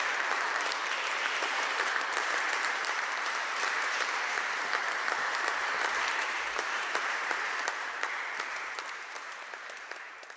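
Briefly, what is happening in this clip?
Audience applauding after a piano performance.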